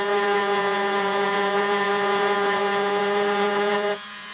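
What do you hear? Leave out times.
Hand-held Dremel-type rotary tool with a fine bit running at speed, grinding the black paint coating off the rim of a metal lens adapter.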